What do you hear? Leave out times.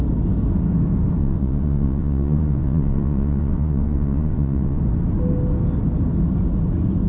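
Jet airliner at takeoff heard from inside the cabin: a loud, steady engine rumble through the takeoff roll and lift-off.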